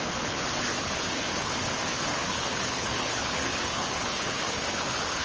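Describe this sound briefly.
A plaza fountain's many vertical water jets splashing down into the pool.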